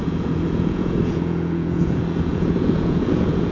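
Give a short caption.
Honda Dio scooter's engine running under way, a steady drone that grows gradually louder, over low rumbling wind and road noise.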